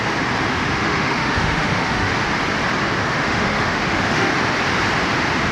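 Muddy floodwater rushing loudly and steadily, as a torrent pours over a bank and through a road bridge's openings.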